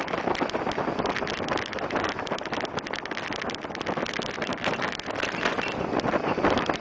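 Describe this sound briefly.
Wind buffeting the microphone and road rattle from a vehicle moving along a street, a steady rushing noise with many small clicks.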